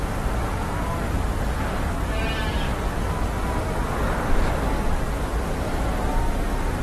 Abbotsbury, Dorset, UK - windy day outside St Catherine Chapel